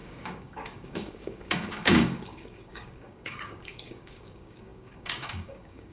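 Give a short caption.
Close-miked eating sounds: chewing and wet mouth smacks with scattered light clicks of a plastic fork against food and dishes.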